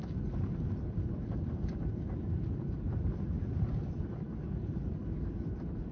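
Cabin noise of a Boeing 737-700 taxiing after landing, heard from inside: a steady low rumble from its CFM56-7B engines at taxi idle and the airliner rolling along the taxiway.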